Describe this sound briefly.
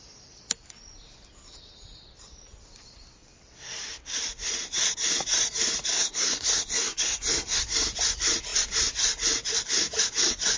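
Bow drill in use.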